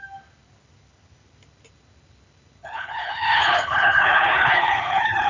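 A single long, pitched animal call lasting about three seconds, starting about two and a half seconds in.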